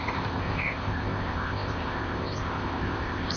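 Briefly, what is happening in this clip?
Outdoor ambience: a steady low rumble and hiss, with a few faint short bird chirps.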